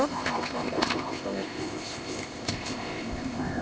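Indistinct voices of several people talking in the background, with a few short sharp clicks about a second in and again near three seconds.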